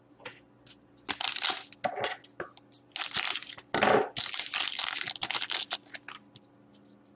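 Foil wrapper of a Totally Certified hockey card pack crinkling and tearing as it is handled and ripped open, in a run of sharp rustling bursts over several seconds.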